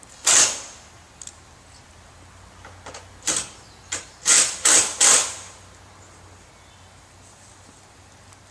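Roofing work on a metal roof: scattered sharp knocks and clanks, loudest about half a second in and in a quick run of three about halfway through, over a low steady hum.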